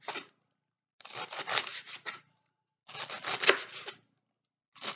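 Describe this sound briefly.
A knife chopping crisp romaine lettuce on a plastic cutting board.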